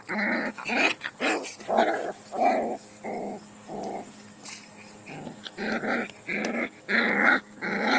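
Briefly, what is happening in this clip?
Two puppies growling as they wrestle and mouth each other, in short repeated bursts with brief pauses between bouts.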